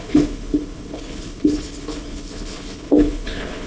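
Dry-erase marker writing on a whiteboard: the tip taps against the board four times, each tap ringing briefly in the board, the loudest a little after three seconds in, with faint strokes of the marker between.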